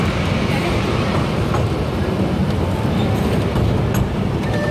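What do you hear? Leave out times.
Amusement-park ride train running along its rails.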